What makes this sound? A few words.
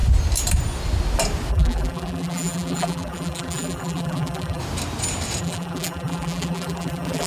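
mower handle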